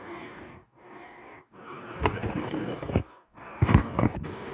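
A person breathing heavily in four long breaths, with two short knocks about one and a half and three and a half seconds in.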